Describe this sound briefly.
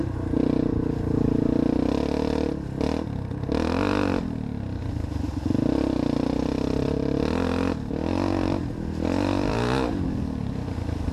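2005 Yamaha TT-R230 dirt bike's single-cylinder four-stroke engine, its exhaust baffle removed, revving up and falling back again and again as the throttle is opened and closed. Occasional short clatters break in.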